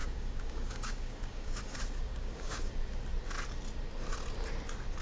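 Rada vegetable peeler shaving the skin off a raw apple: a series of short crisp scraping strokes, about one a second, as the blade cuts the peel.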